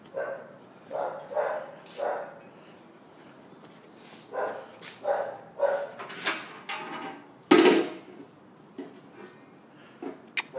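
Puppies barking: short high yaps in clusters of two or three, with one louder, rougher bark about seven and a half seconds in and a sharp click near the end.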